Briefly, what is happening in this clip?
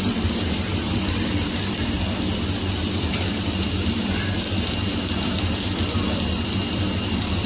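Steady low hum with a light hiss over it, and a few faint ticks.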